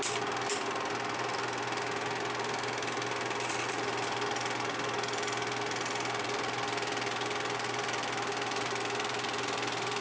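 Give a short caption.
8 mm film projector running: a steady mechanical clatter from the film advance over a constant hum.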